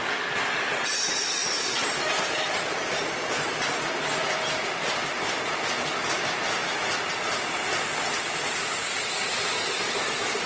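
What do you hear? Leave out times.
A long freight train of open-top gondola wagons rolling past, its wheels clattering over the rail joints with high wheel squeal now and then.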